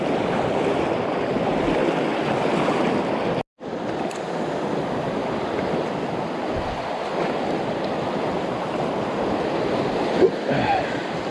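Steady rush of a shallow river riffle pouring over rocks. The sound cuts out for a split second about three and a half seconds in.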